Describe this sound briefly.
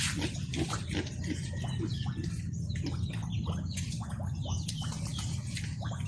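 Pigs in a pen snuffling and grunting.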